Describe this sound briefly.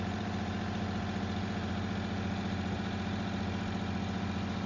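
GMC bus's diesel engine idling steadily, heard close up at the open engine bay.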